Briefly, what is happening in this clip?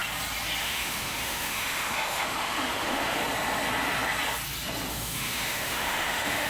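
High-pressure washer jet blasting a truck's tyres, wheels and undercarriage.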